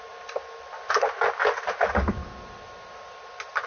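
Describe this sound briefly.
Irregular knocks, clacks and a few heavier thumps of wood pieces and tools being handled on a workbench.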